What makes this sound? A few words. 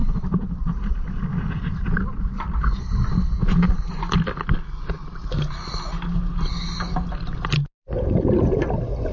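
underwater water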